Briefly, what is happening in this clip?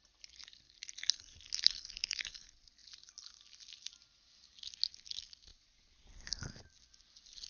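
Close-miked ASMR scratching and rubbing.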